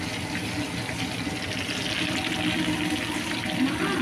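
Breaded shrimp deep-frying in a pan of hot oil: a steady sizzle with fine crackling.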